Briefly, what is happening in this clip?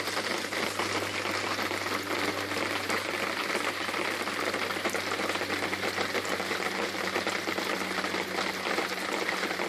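Steady rain falling, an even crackling hiss that neither pauses nor changes.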